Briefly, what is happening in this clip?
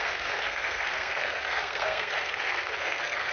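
Audience applauding steadily.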